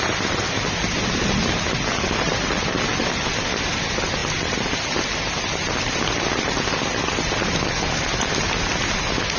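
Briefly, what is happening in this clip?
Heavy rain falling steadily, splashing onto plant foliage and puddled ground.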